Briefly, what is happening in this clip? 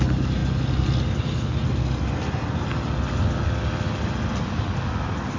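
Small motor scooter's engine running as the rider pulls away across the dirt, with road traffic going by.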